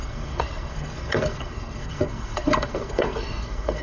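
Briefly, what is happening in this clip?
Small metal fasteners and the plastic housing of a pressure cooker being handled: scattered light clicks, clinks and taps.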